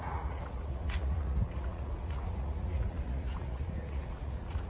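Outdoor ambience while walking with a handheld camera: wind rumbling on the microphone, a few light taps of footsteps, and a steady high hiss.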